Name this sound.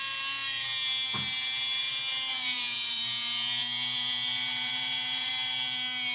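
angle grinder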